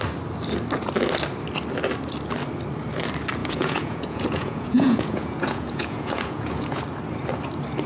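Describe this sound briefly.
Eating sounds of crispy pork knuckle: irregular, sharp crunches of the crackling skin being bitten and chewed, with softer chewing between.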